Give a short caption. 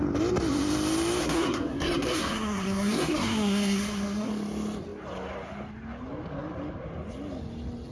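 Toyota 7M-GTE turbocharged inline-six in a BMW E36 drift car, revving up and down repeatedly through drifts, with tyres squealing and sliding.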